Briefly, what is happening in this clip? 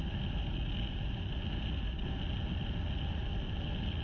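Motorcycle engine running at a steady cruise, under heavy wind and road noise. The pitch holds steady throughout.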